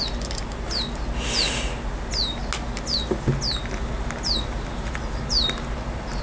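A small bird chirping over and over, short high chirps that fall in pitch, one or two a second. A single sharp click about two and a half seconds in.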